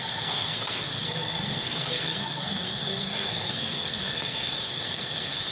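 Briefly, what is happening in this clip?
Steady, high-pitched insect chorus droning without a break, with a few scattered faint clicks.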